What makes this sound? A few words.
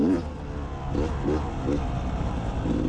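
dirt bike engine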